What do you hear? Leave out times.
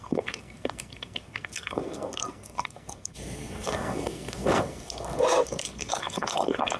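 Close-miked mouth sounds of eating noodles: wet chewing and lip smacks in an irregular run of short clicks.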